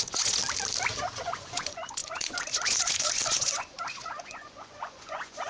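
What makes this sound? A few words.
guinea pig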